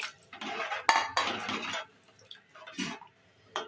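Water poured from a jug into a metal pot of kadhi, then a metal ladle stirring and scraping against the pot in short spells, with a sharp clink about a second in.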